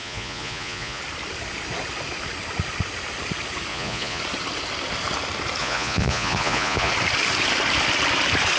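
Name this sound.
creek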